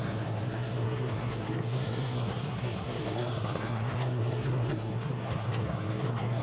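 Speedboat engine running steadily at speed, with rushing wind and water noise and a few faint knocks.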